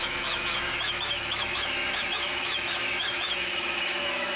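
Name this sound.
cap cutter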